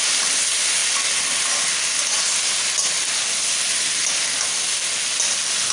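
Green banana and potato pieces sizzling steadily in hot oil in a pan, with a few faint pops, as they fry until reddish before the spices go in.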